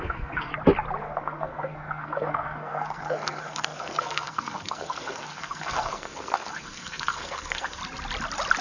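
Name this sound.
river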